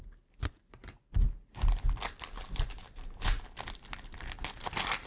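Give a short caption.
Trading-card pack wrapper being torn open and crinkled by hand. A few light handling ticks come first.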